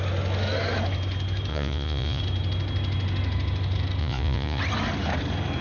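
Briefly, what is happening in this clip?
Traxxas X-Maxx electric RC monster truck driving on concrete. Its brushless motor whines up and down in pitch with each burst of throttle over steady tyre noise, with a few sharp knocks.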